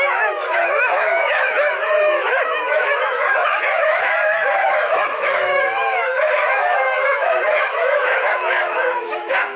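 A pack of huskies howling together, many wavering, rising and falling howls overlapping with some yips. Near the end the howling dies away and the steady tones of church bells ringing come through.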